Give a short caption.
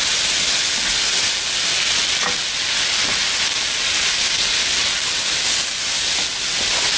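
Chopped cabbage and onion sizzling steadily as they fry in bacon grease in a skillet, stirred with a wooden spatula that taps a few times.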